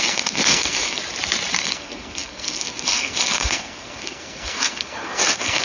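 Footsteps crunching and rustling through dry beech leaf litter, with irregular crackles from the dead leaves underfoot.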